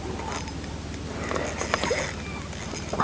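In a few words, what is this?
fish splash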